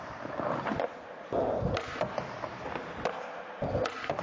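Skateboard grinding along a ledge and rolling on a concrete floor, with several sharp clacks of the board striking.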